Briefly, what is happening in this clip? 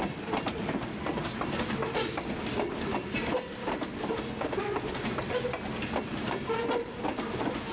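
Grain-loaded CSX covered hopper cars rolling past, a steady rumble of wheels on rail with a rapid clacking over the rail joints.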